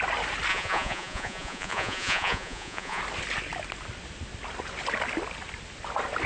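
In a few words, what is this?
water splashing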